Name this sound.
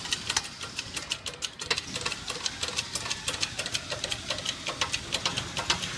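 shop press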